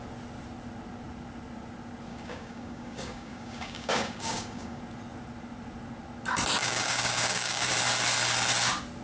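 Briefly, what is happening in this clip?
Arc welder tacking small steel tabs onto a steel tray.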